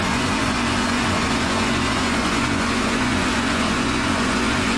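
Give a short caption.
Small engine running steadily at a constant speed, an even, unbroken drone.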